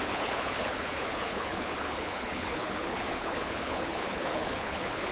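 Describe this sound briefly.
A steady, even hiss of background noise.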